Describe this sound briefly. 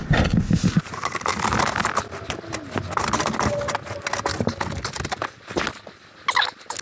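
Semi-rigid aluminium ventilation duct being handled and worked into place, with irregular crinkling, crackling and scraping.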